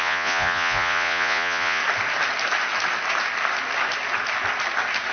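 Audience applauding, dense steady clapping that holds throughout.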